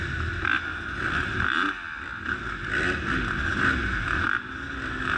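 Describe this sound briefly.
A row of motocross bikes idling and revving together at the starting gate, throttles blipped up and down in overlapping rising and falling pitches. Among them is a KTM 350 SX-F four-stroke single.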